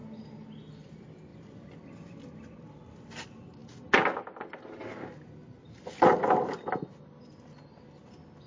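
Wooden planks set down and dropped onto a concrete floor: a light knock, then a loud clattering impact shortly after, and another run of wooden clatter about two seconds later.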